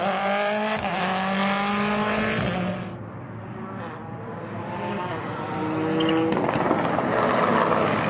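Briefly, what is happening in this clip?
Rally car engines revving hard through the gears, the pitch climbing and dropping back with each shift as the cars race round a tarmac circuit stage.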